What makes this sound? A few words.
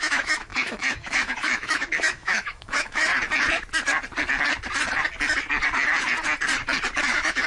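duck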